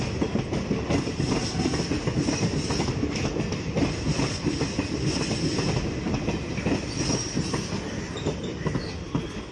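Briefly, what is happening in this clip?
Indian Railways passenger coaches running past at speed: dense wheel and track noise with wheels clacking over rail joints and a thin, steady high screech of wheels on rail.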